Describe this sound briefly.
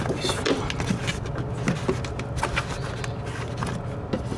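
Irregular light clicks, taps and knocks of a hand rummaging inside a stripped car door, fishing the side mirror's wiring through the door cavity.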